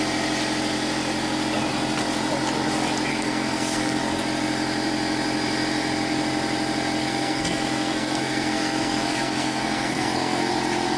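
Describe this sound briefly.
A small engine running steadily with a constant hum that does not change in pitch or level.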